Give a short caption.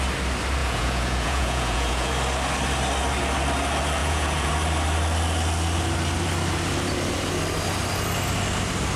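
Heavy truck's diesel engine running steadily with a deep rumble as a Hino 500 truck and its trailer drive past and away, with a hiss of tyres and spray on the wet road and falling rain.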